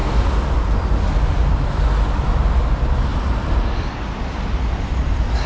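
Steady road traffic noise from a busy multi-lane avenue, over a heavy low rumble.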